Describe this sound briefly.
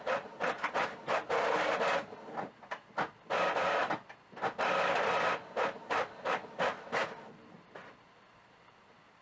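Epson EcoTank ET-M2140 monochrome inkjet printer running a two-sided (duplex) print job.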